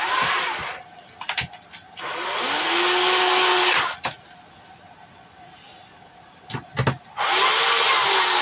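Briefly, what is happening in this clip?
Cordless drill-driver driving screws into a plasma TV's sheet-metal chassis: four bursts of motor whir.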